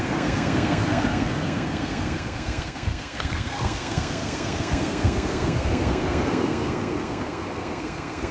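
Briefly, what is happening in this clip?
Sea waves breaking and washing on a beach, with slow swells in loudness as the surf rises and falls, and wind buffeting the microphone.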